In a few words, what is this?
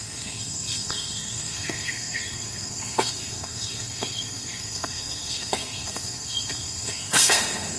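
air rifle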